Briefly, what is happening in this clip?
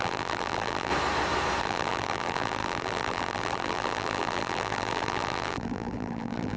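Diesel engines of a KiHa 187 railcar idling at the platform: a steady hum with a few constant tones.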